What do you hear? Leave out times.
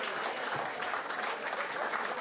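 Audience applauding, a dense steady clapping for the cast's curtain call.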